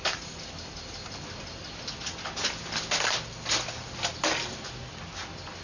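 Burning paper crackling and rustling as it is laid on charcoal briquettes to light them, with scattered sharp crackles, the loudest about three and four seconds in, over a low steady background hum.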